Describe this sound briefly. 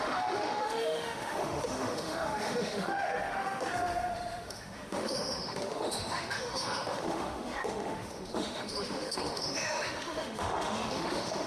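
Soft tennis rally on a wooden gym floor: the rubber ball struck by rackets and bouncing, with shouted voices.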